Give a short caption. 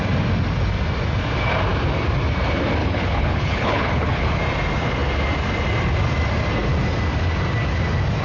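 Boeing 767-400ER's twin GE CF6-80C2 turbofan engines at takeoff thrust during the takeoff roll: a steady, loud jet rumble and roar.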